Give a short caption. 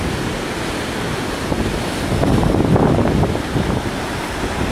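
Ocean surf breaking and whitewater rushing, with wind buffeting the microphone.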